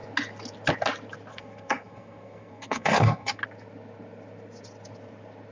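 NRL trading cards being handled and flicked through by hand: a string of short, sharp clicks, with one longer, louder scrape about two and a half seconds in.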